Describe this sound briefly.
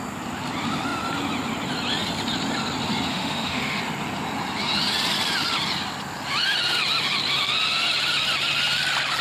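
HPI Crawler King RC crawler's electric motor and gearbox whining, the pitch rising and falling again and again as the throttle is worked while it churns through mud.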